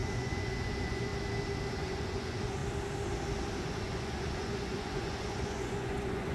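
Cabin noise of a modern electric streetcar running along its track: a steady rumble with a constant low hum and a faint high whine.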